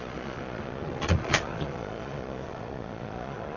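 Two sharp clicks about a second in, with a softer click just after, as a motorhome's overhead locker door is unlatched and swung up on its gas strut. Steady low background noise throughout.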